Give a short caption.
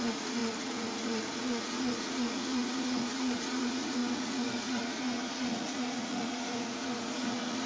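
Vitamix blender running loudly, blending wheatgrass and water into a fine pulp: a steady motor hum with a rushing churn of liquid.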